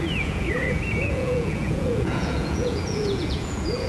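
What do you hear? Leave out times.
Birds calling.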